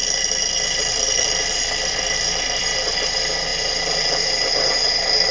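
Bench grinder's wheel grinding the edge of an old hand-forged iron axe head, a steady grinding with a high whine, taking out the nicks and divots in the blade.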